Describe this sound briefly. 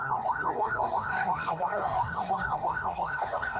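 Siren in a rapid yelp, sweeping quickly up and down without a break, with faint crowd voices underneath.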